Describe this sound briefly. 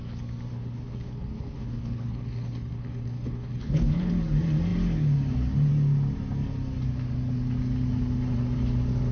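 Lamborghini Aventador SV's V12 engine heard from inside the cabin: a steady idle.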